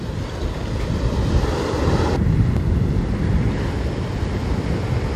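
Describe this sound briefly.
Ocean surf breaking and washing up a sand beach, with wind blowing across the microphone.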